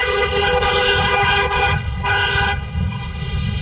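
Car horn honking twice, a long blast of almost two seconds followed by a short one, over the low rumble of road traffic.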